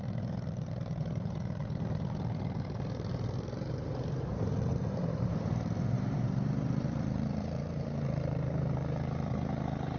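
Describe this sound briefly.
Small engines of tracked amphibious 8x8 ATVs running steadily as the machines crawl through water and mud.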